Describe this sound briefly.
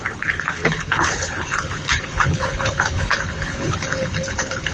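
Footsteps crunching through dry fallen leaves and brush, an irregular run of crackles and snaps.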